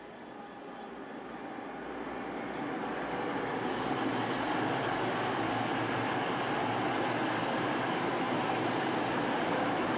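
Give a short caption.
East Midlands Trains Class 222 Meridian diesel multiple unit passing along the line.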